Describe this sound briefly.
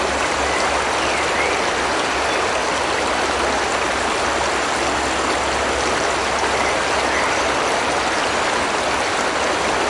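Steady rushing of a cascading waterfall: an even, unbroken hiss of falling water with a low rumble underneath.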